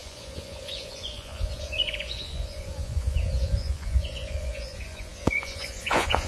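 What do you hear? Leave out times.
Small birds chirping faintly and sporadically over quiet outdoor ambience with a faint steady drone and low wind rumble on the microphone.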